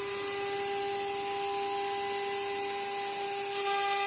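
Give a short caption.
CNC router spindle running at a steady high pitch while its V-bit carves grooves into a wooden door panel.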